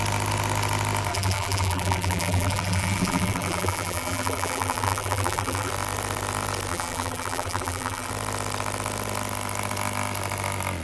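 Homemade replica of a 1945 Thorning Monsun model diesel engine, a small two-stroke compression-ignition engine, running flat out with a steady high buzz, briefly louder about two and a half seconds in. Just before the end its pitch falls and it runs down and stops.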